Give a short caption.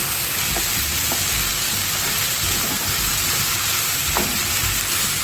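Chicken, diced vegetables and ketchup sizzling steadily in a nonstick frying pan as they are stirred with a wooden spatula, with a few light clicks of the spatula against the pan. The ketchup is being fried into the filling to cook off its sourness.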